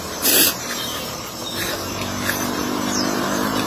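A short sharp breath through the nose about half a second in, the loudest sound here, followed by a low steady drone of even, unchanging tones that grows slowly louder.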